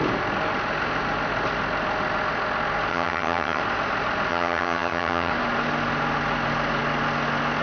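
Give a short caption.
Mobile crane's diesel engine running steadily while it lowers a heavy load.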